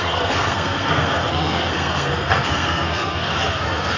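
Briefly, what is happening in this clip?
A passenger train rolling slowly out of a station, heard from an open coach door: a steady low rumble of the coaches on the rails, with a thin, high-pitched wheel squeal running through it.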